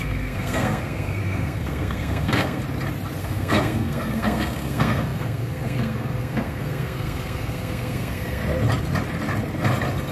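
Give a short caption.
Heavy machinery diesel engines running steadily, an excavator and dump truck at work.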